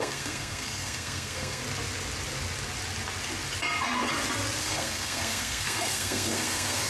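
Avarekalu (field bean) usli sizzling steadily in a pan on the stove. From about three and a half seconds in, a metal spatula scrapes and stirs the beans and freshly added coriander leaves through the pan.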